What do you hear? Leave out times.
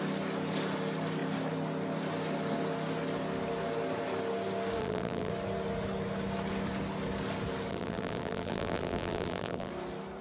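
Loud, steady rushing of a shallow woodland stream running over rocky rapids, under a low drone of held tones.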